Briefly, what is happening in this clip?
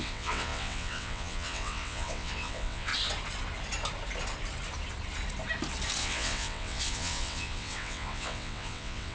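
Scissors snipping crickets into a small plastic cup, heard as scattered sharp clicks and rustles at irregular intervals over a steady low background hum.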